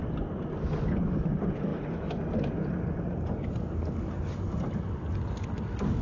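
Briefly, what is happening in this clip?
Wind rumbling on the microphone of a small aluminum fishing boat, with water lapping at the hull.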